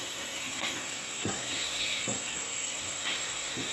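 Crickets chirring steadily, a constant high-pitched trill, with a few light clicks spaced through it.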